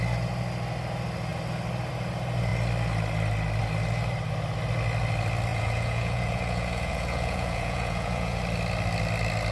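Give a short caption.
Tractor engine sound running steadily at a low idle, a continuous low rumble without a break, coming with an RC toy tractor towing another.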